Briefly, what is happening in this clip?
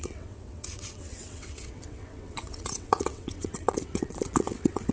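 Squeeze bottle squirting a thick clear liquid into a plastic cup.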